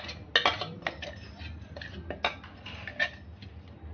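Metal spoon scraping and knocking against a stainless steel mixer-grinder jar as ground biscuit powder is scraped out, giving irregular clinks, the sharpest at the start and about half a second in.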